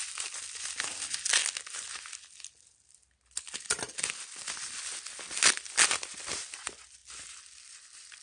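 Plastic bubble wrap crinkling and crackling as it is handled and pulled open by hand, with a short lull about three seconds in before the crinkling picks up again.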